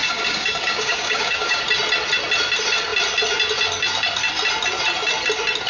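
Cacerolazo: many people banging pots and pans at once, a dense, continuous metallic clatter with ringing tones.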